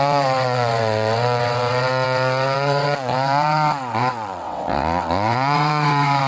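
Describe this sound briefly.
Gas chainsaw cutting through a fallen tree trunk.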